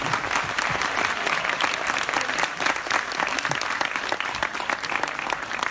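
Studio audience applauding, many hands clapping steadily together.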